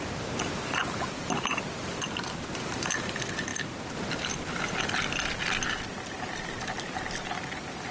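Ice cubes dropped into a cut-crystal glass and stirred with chopsticks, clinking and rattling against the glass in many short, ringing clicks, over the steady rush of running stream water.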